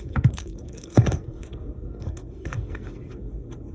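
Rigid plastic trading-card holders being handled: faint rustling and light clicks, with one sharper click about a second in, as one cased card is put down and the next picked up.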